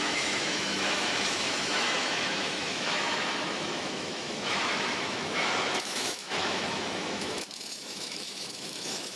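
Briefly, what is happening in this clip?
Steady loud machinery noise in a workshop hall, with occasional metal clinks.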